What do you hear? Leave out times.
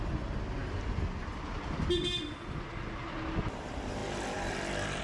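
Street traffic.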